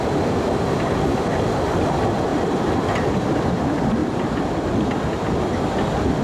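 Postojna Cave narrow-gauge tourist train running along its track, heard from on board: a steady rumble of the wheels and cars, with a few faint clicks from the rails.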